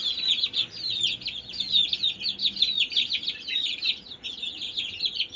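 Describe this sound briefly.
A flock of young Thai khao chee (white) chickens peeping constantly in rapid, high chirps.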